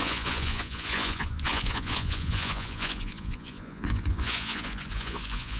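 Clear plastic bags and plastic wrap crinkling and rustling in irregular bursts as hands unwrap new tie rod ends.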